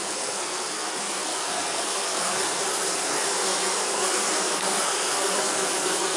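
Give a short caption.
Honey bees of an opened hive buzzing: a steady, dense hum of many wings.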